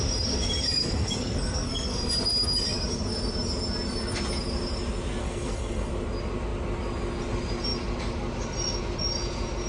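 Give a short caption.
Rumble of freight wagons on the rails with high-pitched wheel squeal from a container freight train passing close alongside.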